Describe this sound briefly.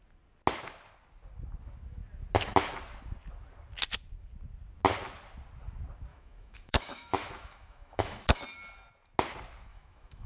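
Pistol shots fired at steel plates.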